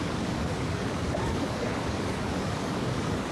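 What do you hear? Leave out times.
Parvati River in flash flood: a loud, steady rush of fast, muddy floodwater.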